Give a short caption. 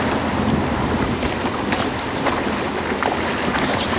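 Canoe under way on an electric trolling motor: steady water sound along the hull and wind on the microphone, with a faint steady hum from the motor.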